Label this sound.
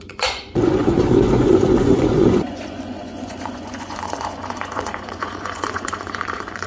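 pouring water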